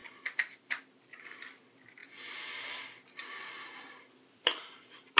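Light clicks and rubbing of clear plastic parts as the NasoNeb dispenser with its tube retainer is handled. About half a second before the end, the NasoNeb nebulizer's air compressor switches on suddenly and runs with a steady hum.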